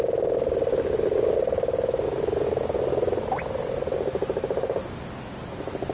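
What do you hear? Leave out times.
Male common frogs croaking in a breeding chorus at their spawn.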